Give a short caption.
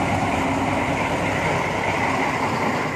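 Engine of an 1800-horsepower diesel locomotive running steadily close by, an even, unbroken hum.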